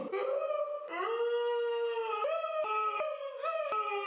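A man's high, drawn-out wailing howl in several long held notes that slide in pitch, a mock death cry from someone playing a stabbed character.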